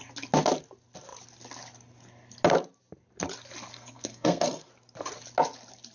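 Plastic water bottles being flipped and landing on a wooden table: about five sharp knocks of the bottles hitting the tabletop, with the water inside sloshing.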